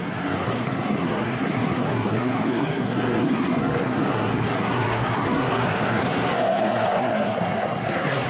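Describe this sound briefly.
Road traffic passing close by.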